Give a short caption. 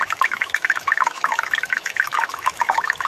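Shallow stream water trickling over rocks, a steady run of small bubbling splashes.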